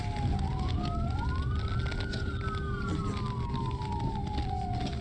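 Police car siren in a slow wail, its pitch rising and falling over a few seconds, with a second wail running just out of step. Heard from inside the pursuing patrol car over a steady rumble of engine and road noise.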